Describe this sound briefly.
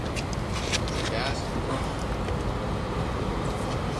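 Outdoor parking-lot ambience: a steady low rumble with scattered short rustling noises.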